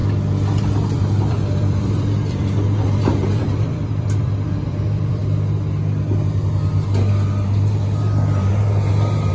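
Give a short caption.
Dump truck's engine running steadily with the bed tipped up to unload scrap metal. Scattered clanks of the scrap shifting in the bed.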